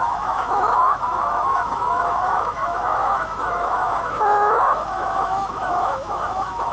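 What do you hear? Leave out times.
A flock of laying hens clucking, with many calls overlapping without pause.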